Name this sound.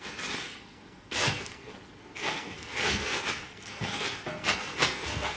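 shoebox handling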